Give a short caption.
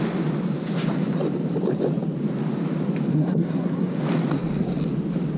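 Steady wind and water ambience with a few small clicks and knocks.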